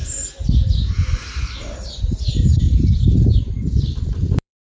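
Small birds chirping in short, repeated falling notes over a heavy, gusting low rumble of wind on the microphone; the sound cuts in just after the start and cuts off suddenly about four and a half seconds in.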